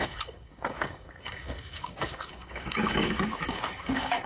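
Eating sounds: chewing and fingers picking at food on a plate with small clicks, then a stretch of scraping rustle and a couple of sharp clacks of a plate being handled near the end.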